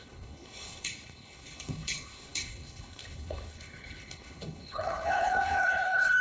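A drawn-out animal call, about two seconds long, starting a little over four and a half seconds in, with a few faint clicks before it.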